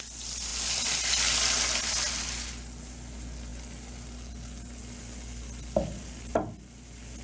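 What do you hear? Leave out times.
Spring onions, garlic and chilli sizzling in hot oil in a pan while a spatula stirs.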